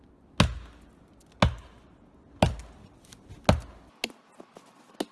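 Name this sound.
axe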